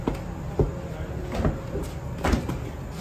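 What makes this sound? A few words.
knocks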